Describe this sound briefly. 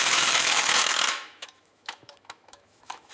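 Cordless power tool driving a socket on an extension, tightening the transmission mount nuts in two runs.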